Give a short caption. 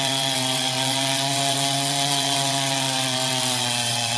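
Chainsaw running at full throttle in a chainsaw mill, ripping lengthwise through a poplar log.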